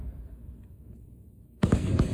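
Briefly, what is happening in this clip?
Aerial firework shells fired from mortar racks at close range.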